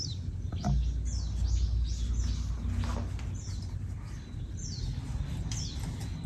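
Small birds calling: many short, high chirps, each sliding down in pitch, over a faint low rumble of background noise, with a brief knock about a second in.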